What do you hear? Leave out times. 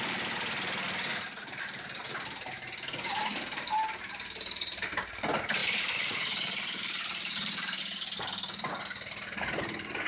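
Klöckner wood chipper running with a steady machine hum, chipping wooden slabs and edgings fed in on its conveyor.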